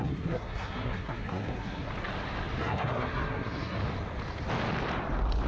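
Wind buffeting the microphone of a camera on a mountain bike descending fast, mixed with the tyres rolling over a dirt and gravel track. Irregular knocks and rattles come from the bike over bumps.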